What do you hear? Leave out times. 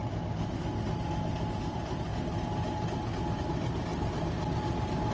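British Rail Class 50 diesel locomotive's English Electric 16-cylinder engine running as the locomotive rolls slowly in along the platform, growing gradually louder as it draws near, with a steady whine above the engine note.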